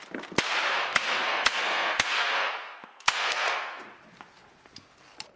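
A cheap eight-shot cap-gun revolver, styled on a Colt Detective Special, firing paper caps: four sharp cracks about half a second apart, then a fifth about a second later. A loud hissing wash runs under the shots and fades away near the middle.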